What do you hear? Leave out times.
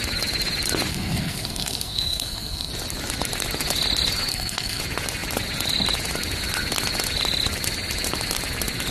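Wood campfire crackling, with scattered sharp pops.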